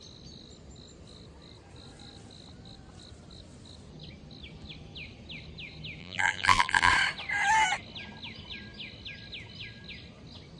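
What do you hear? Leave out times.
Birds calling.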